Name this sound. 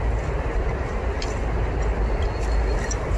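hand trowel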